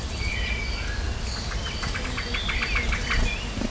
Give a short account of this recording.
Passing through the Bouhey forest in Veuvey-Sur-Ouche, a clearing was full of birds shouts. This happy landscape made me think to put outside the recorder. Although the site is drowned by a significant wind, springtime atmosphere with Eurasian Blackcap and Common Chiffchaff is particularly pleasant. Regularly hornbeam branches clashes.